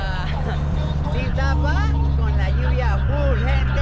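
A Polaris Slingshot's engine and road noise making a steady low rumble in the open cockpit while driving, with voices calling out and singing over it.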